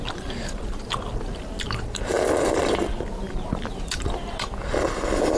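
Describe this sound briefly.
Close-miked eating.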